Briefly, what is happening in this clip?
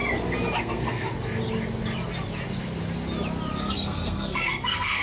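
Chickens calling.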